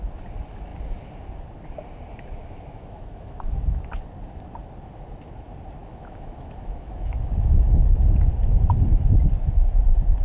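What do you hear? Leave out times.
Small wooden canoe moving on open water.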